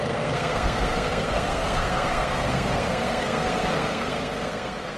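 Airbus H145M military helicopter flying: steady rotor and engine noise, fading out near the end.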